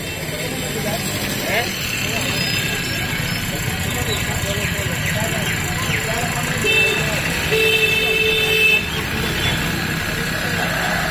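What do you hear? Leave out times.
Outdoor background of steady motor-vehicle noise and indistinct voices.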